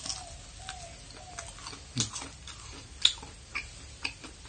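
A person chewing a crisp fried mung dal pakora: soft crunches and mouth clicks, with two louder crunches about two and three seconds in.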